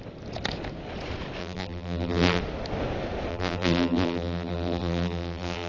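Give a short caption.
Wind buffeting the microphone of a camera moving down the street.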